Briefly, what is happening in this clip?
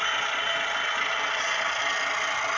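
Bowser HO-scale Alco RS-3 model diesel locomotive with a LokSound 5 sound decoder running.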